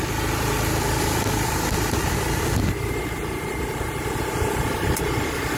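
Automatic scooter being ridden over a sandy track: steady engine and road rumble with a faint constant whine, and a few sharp clicks.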